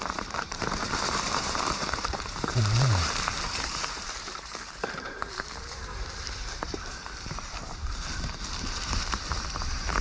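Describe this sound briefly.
Mountain bike rolling over a loose, stony trail: the tyres crackle over gravel and small stones and the bike rattles over the bumps.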